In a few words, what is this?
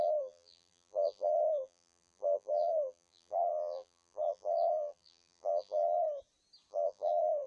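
dove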